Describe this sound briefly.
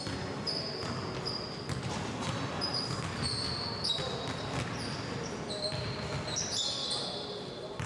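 Basketball game in a gym: a basketball bouncing on the hardwood floor, sneakers squeaking in many short high chirps, and players' voices, all echoing in the large hall.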